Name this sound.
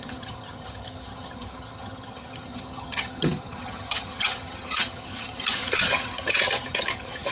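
tool handling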